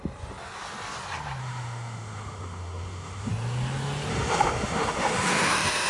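Subaru Impreza hatchback sliding through snow, its engine revs dipping and then climbing again. Near the end it passes close and a rush of tyre and snow noise swells to the loudest point.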